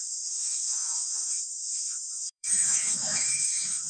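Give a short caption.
Angle grinder with a flap disc grinding and polishing a steel sword blade: a steady high hiss, broken off sharply a few times.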